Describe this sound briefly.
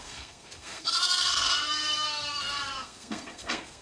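Zwartbles lambs bleating.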